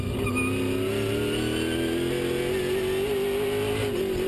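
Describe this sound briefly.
Stock car's V8 racing engine at speed on a short oval, heard from on board.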